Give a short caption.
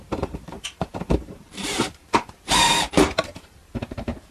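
Intermittent workshop handling sounds: a cordless drill driving screws to mount plastic torch holders on the wall, with clacks and knocks as the holders are fitted and gas torch cylinders are set into them.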